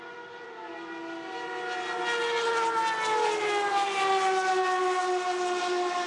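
The Judd GV10 3.5-litre naturally aspirated V10 of a Lola T92/10 Group C car running at speed. It grows louder as the car approaches and passes, and its note slides steadily down in pitch over the second half.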